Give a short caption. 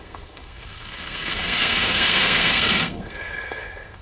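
Someone blowing into a small wood cooking fire to feed it air so the coals catch: two long breaths.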